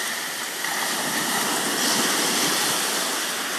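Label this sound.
sea waves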